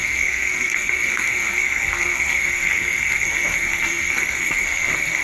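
Steady high-pitched drone of night insects, with a few faint clicks, the sharpest about a second in.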